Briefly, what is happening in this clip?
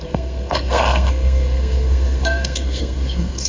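Knife cutting cooked chicken thighs on a wooden cutting board.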